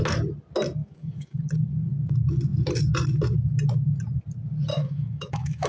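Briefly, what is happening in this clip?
A metal fork clinking and scraping against a glass bowl as eggs are beaten into chopped vegetables, in quick irregular taps.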